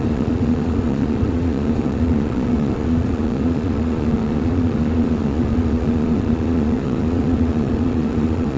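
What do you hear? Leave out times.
Steady, loud drone of running machinery with a constant low hum. It does not change throughout and covers any sound of the hand work.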